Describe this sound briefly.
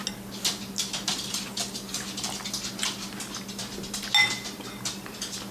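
Metal spoons clinking and scraping against ceramic bowls as two people eat soup-like dal. Small scattered clicks.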